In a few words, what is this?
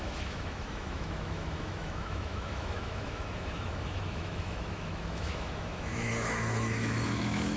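vehicle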